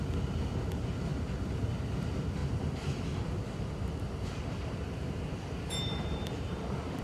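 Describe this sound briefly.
Tokyo Metro 2000 series subway train running through a tunnel, a steady rumble of wheels on rail.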